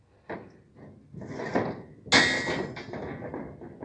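Steel clanking: a few knocks, then one loud metallic clang with a short ringing tail about two seconds in, as steel reinforcement bars are handled on steel scaffolding.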